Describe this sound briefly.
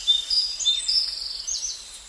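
Birds singing and chirping, several calls overlapping.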